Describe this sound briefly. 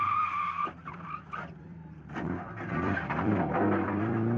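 Rally car engines revving hard, several cars in turn, including a Lada saloon, a Suzuki Swift and a BMW 3 Series. The pitch climbs and drops repeatedly through gear changes and lift-offs, with tyres skidding on the loose surface. The sound changes abruptly several times as one car gives way to the next.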